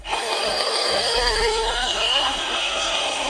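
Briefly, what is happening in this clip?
Milwaukee M18 Fuel Gen4 hammer drill in drill mode on speed 1, driving a 6-inch by 1/2-inch lag screw into a timber block.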